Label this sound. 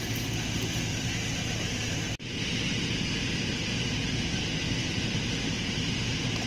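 machinery noise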